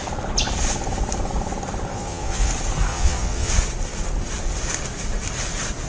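Dry grass and reeds rustling and crackling as they are pushed aside and handled, with scattered light clicks. A brief high chirp sounds about half a second in and again near the end.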